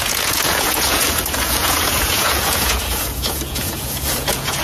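Plastic bag rustling and crinkling as it is handled, a dense run of short crackles.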